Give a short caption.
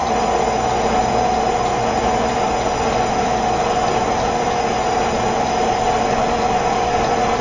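Electric stand mixer running steadily with an even whine, beating a thick cream cheese and butter garlic spread.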